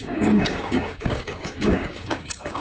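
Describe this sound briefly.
Close-up eating sounds: chewing and mouth noises, with irregular small clicks and crackles as crayfish are picked up with chopsticks and a bamboo shoot is peeled.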